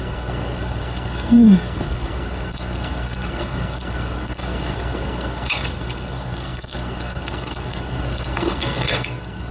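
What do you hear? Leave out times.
Close-up mukbang eating sounds: chewing with the mouth near the mic, and a metal spoon clicking against a ceramic plate now and then.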